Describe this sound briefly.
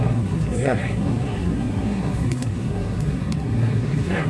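Steady low rumble of road traffic under scattered voices of people talking nearby.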